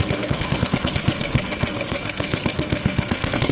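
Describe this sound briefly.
The Suffolk Punch mower's SIF 75cc cast-iron four-stroke engine running with an even firing beat.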